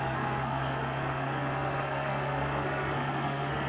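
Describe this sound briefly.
Engine of an old Brossel catenary-maintenance railcar idling at a standstill, heard from beside its bogie.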